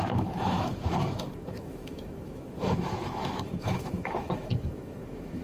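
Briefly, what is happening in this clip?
Unpacking noises: packaging rustling and a model delivery truck handled and set down on a wooden floor.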